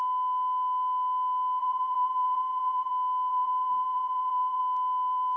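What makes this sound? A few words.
test tone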